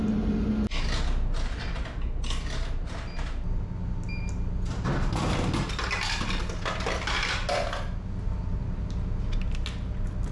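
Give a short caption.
Drink vending machine dispensing a plastic bottle: rattling and clatter.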